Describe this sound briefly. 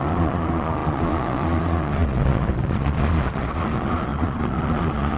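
Street traffic with cars driving past close by and an articulated tram running along the street.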